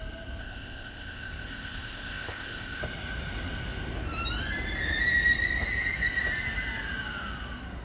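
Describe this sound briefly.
Tobu Tojo Line electric train moving through a station.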